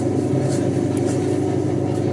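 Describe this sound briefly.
A steady low mechanical hum runs throughout. Light clicks and taps of plastic pipe and fittings being handled sit on top of it.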